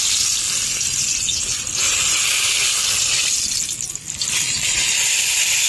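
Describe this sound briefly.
Brinjal (eggplant) slices sizzling in hot oil in a wok.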